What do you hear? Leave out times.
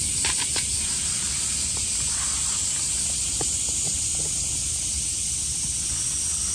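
Steady high-pitched chirring of insects.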